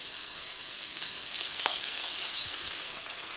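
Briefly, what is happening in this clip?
Salmon steaks sizzling as they are laid skin-side down into hot olive oil in a frying pan: a steady high hiss of shallow frying.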